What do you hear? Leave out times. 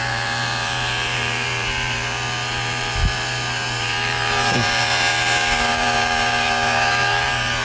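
HOLDOG electric pet clipper running with a steady buzz as it shaves the fur between a corgi puppy's paw pads.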